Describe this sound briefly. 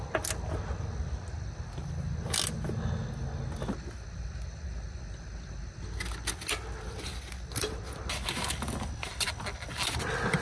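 Socket ratchet and socket working the throttle body mounting bolts.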